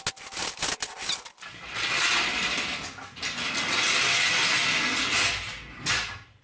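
Steel swivel casters on a short tripod stand rolling across a concrete floor: a few sharp knocks as the stand is handled, then a steady rolling noise for about four seconds that dies away about five and a half seconds in.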